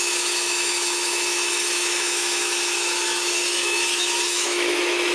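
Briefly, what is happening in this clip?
Bosch portable table saw switched on and cutting a thick wooden board.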